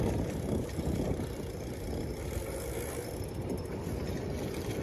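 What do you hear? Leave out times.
Gravel bike riding along a paved street.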